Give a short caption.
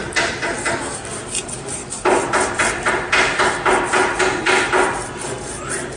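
Cleaver blade scraping the scales off a whole fish on a plastic cutting board.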